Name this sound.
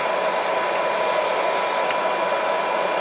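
airbrush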